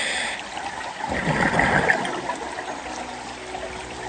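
Scuba diver breathing through a regulator underwater. A hiss of inhaling ends about half a second in, then a loud gurgling rush of exhaled bubbles follows for about a second.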